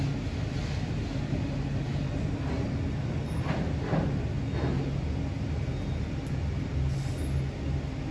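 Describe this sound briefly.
Loaded ballast wagons of a freight train rolling past, a steady low rumble of wheels on rail.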